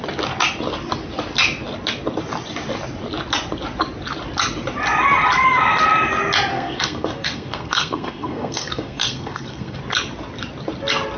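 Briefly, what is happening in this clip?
Close-miked mouth sounds of a person biting and chewing a sausage: a steady run of wet clicks and smacks.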